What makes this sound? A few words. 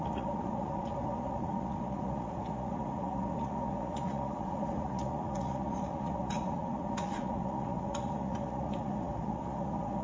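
frying pan stirring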